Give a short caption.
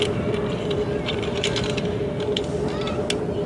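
Irregular sharp clicks and rattles from a gravel bike being ridden, over a steady low hum.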